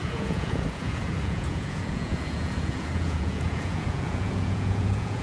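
City street ambience: a steady low rumble of road traffic.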